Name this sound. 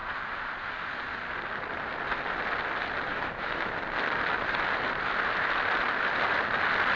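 wind noise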